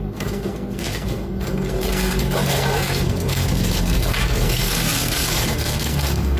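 Thin plastic bag rustling and crinkling as it is handled and opened, rising to a dense crackle from about one and a half seconds in.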